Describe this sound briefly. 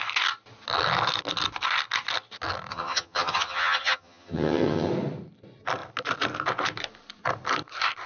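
Small magnetic balls clicking sharply as they snap together one after another, in quick runs of clicks.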